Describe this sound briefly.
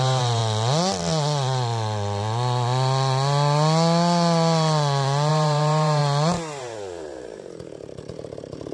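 Freshly rebuilt, muffler-modded Husqvarna 254XP two-stroke chainsaw cutting through ash logs. Its engine pitch sags and wavers under load in the cut.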